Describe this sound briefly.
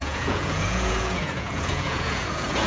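Bridgeport split-body automated side-loader garbage truck running while working carts, with clanks and knocks from the arm and carts.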